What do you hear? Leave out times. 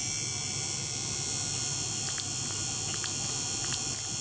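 Ultrasonic transducer driven in a beaker of water, giving off a steady electrical buzz made of several high tones over a low rumble.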